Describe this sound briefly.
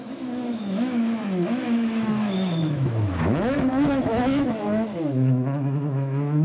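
Rally car engines revving hard as the cars pass, rising in pitch through quick gear changes and dropping away on lift-off and braking, over and over.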